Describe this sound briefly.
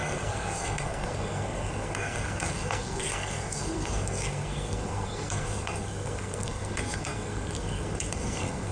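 A metal spoon stirring water in a stainless steel bowl, clinking and scraping against the bowl in irregular taps.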